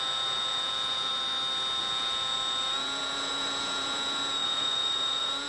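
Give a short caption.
Electric motor and propeller of a Bix3 foam model plane, recorded from the plane itself, whining steadily.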